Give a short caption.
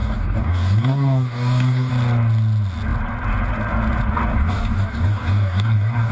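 Proton Super 2000 rally car's two-litre naturally aspirated four-cylinder engine running. It holds a steady low idle, with several quick blips of the throttle.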